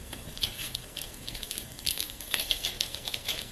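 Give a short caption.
Plastic wrapper of a Bowman baseball card pack crinkling in the hands as it is worked open, with trading cards rustling.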